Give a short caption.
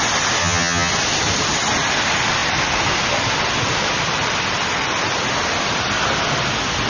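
Heavy rain pouring down during a thunderstorm, a steady hiss.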